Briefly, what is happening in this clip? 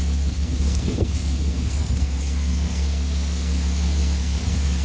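Audi S4's supercharged 3.0-litre V6, fitted with a smaller EPL supercharger pulley, stage 2 tune and AWE Touring exhaust, idling steadily.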